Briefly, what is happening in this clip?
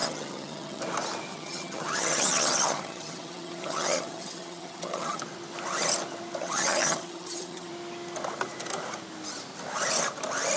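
Electric drive motor and gears of a 1:10-scale Axial RC Hummer crawler whining at a steady pitch that sags briefly several times as the throttle is eased, with repeated short rasping bursts as the tyres scrabble in the mud.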